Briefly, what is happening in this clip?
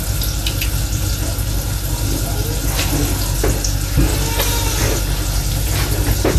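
Hot oil sizzling steadily in a skillet as a cornmeal-and-flour-coated tilapia fillet fries, with a few light clicks.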